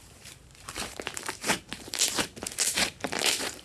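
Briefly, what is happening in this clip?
Hands squishing, stretching and poking a thick lump of slime: irregular sticky crackles and pops, coming in clusters with short lulls.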